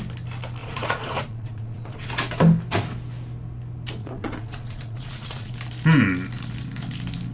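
A cardboard trading-card hanger box is torn open, and the cellophane-wrapped stack of cards inside is handled and unwrapped. The sound is crinkling plastic wrap and paper with scattered small clicks, and two brief louder sounds come about two and a half and six seconds in.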